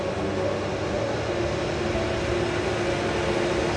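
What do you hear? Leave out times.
A locomotive-hauled SJ passenger train with an Rc electric locomotive, its coaches rolling past on the platform track: a steady rumble of wheels on rail with a hum of a few held tones that drift slightly in pitch.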